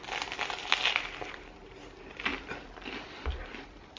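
Biting into and chewing a crusty part-baked bread roll close to the microphone: irregular crackly crunching of the crust, busiest about a second in, with a few smaller crunches later.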